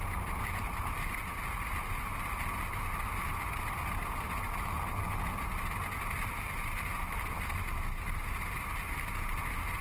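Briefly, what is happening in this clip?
Steady rush of wind and tyre noise heard from an action camera mounted on the outside of a moving car, beside the front wheel on a damp road: a loud, unbroken roar and hiss with a low rumble underneath.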